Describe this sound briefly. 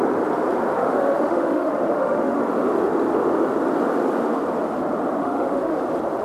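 Boeing 737-800 airliner's CFM56 jet engines running with a steady rushing drone.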